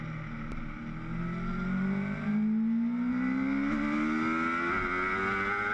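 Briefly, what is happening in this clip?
Honda sport bike engine heard from on board at speed, rising in pitch as it pulls hard with a brief break at a gear change, holding high revs.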